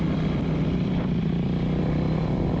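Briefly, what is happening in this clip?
Yamaha YZ250 two-stroke single-cylinder dirt bike engine running under way, heard close up from the bike.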